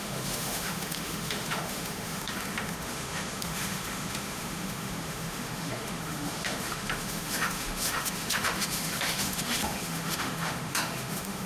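Okonomiyaki sizzling on a hot steel teppanyaki griddle while metal spatulas cut through it, with sharp scrapes and taps of steel on the plate. The taps come more often in the second half.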